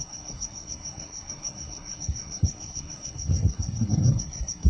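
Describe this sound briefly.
Cricket chirping: an unbroken train of rapid, high-pitched pulses at a steady rate. A few knocks and handling thumps break in.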